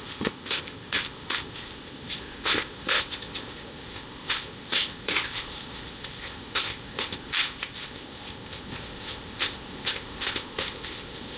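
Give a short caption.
A deck of tarot cards being shuffled by hand: short, sharp card slaps and flicks in quick clusters of two to four, with brief pauses between clusters.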